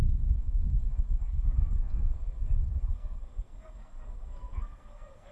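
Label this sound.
wind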